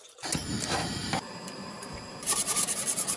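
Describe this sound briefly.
A string of short camp-kitchen sounds cut one after another.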